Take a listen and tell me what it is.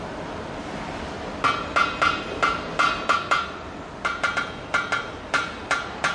trommeln auf töpfen
Some drumming on pots.